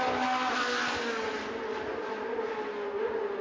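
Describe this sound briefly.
Sports prototype race car passing at speed.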